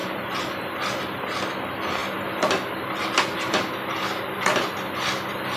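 Metal ladle stirring thick urad dal kali dough in a metal pan: a wet scraping with several short knocks of the ladle against the pan, over a steady low hum.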